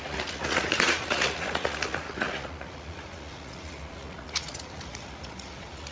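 A greyhound crunching popcorn: a loud, crackly stretch of chewing for about two seconds near the start, then scattered small crunches and clicks.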